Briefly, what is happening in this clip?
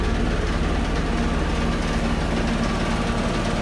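Steady low machine hum with a few held low tones, like a motor running.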